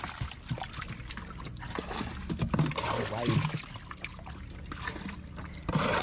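Water splashing and trickling, with a few sharp knocks.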